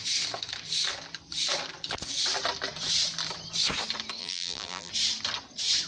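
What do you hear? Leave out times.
A short-handled broom sweeping a bare dirt yard.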